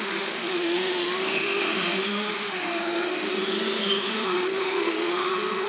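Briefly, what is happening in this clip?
Several classic 50cc two-stroke motocross bikes riding on a dirt track, their small engines overlapping and revving up and down as they pass.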